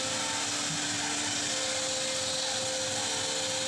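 CNC router spindle cutting through a wooden sheet panel, with its dust extraction drawing air. It makes a steady, loud whine, two held tones over a broad hiss.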